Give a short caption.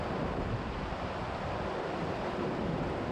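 Shallow river rushing over rocks and through a small rapid, a steady noise, with wind buffeting the microphone in the low end.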